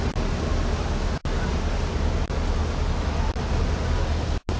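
Steady outdoor rushing noise with a strong low hum underneath, cut off completely for an instant twice, where the raw footage breaks between shots.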